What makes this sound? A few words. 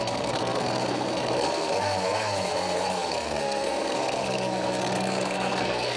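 scooter engine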